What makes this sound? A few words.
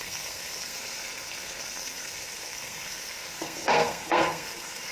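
pan lid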